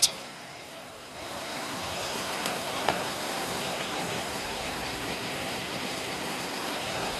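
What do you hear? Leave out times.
Shallow river rapids rushing over stones: a steady rush of water.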